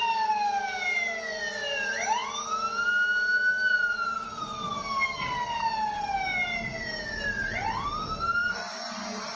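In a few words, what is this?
siren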